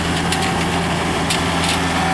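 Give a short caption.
Skid steer loader engine running steadily under load, driving the hydraulic drum of a landscape rake as it works over soil and turf, with scattered clicks and knocks.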